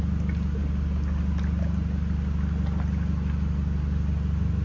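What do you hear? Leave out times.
Forklift engine idling with a steady, unchanging drone.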